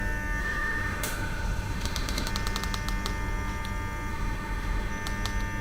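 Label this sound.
electric furnace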